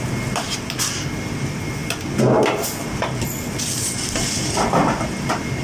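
Metal tongs and a scraper clinking and scraping on a steel sheet pan of roasted vegetables, with a few louder pan clatters, the loudest about two seconds in.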